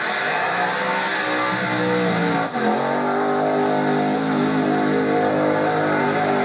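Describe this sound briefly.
Altered-class drag car's engine held at high revs during a tyre-smoking burnout.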